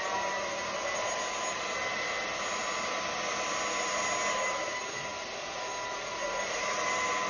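Hair dryer blowing air onto wet acrylic paint to push it across a canvas: a steady motor whine over a rush of air, just reaching full speed as it starts.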